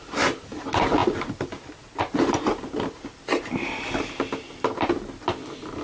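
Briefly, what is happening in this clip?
Irregular knocks, clicks and scrapes of hands working a glued plywood frame piece loose from a model jet's fiberglass fuselage, the glue softened with a heat gun.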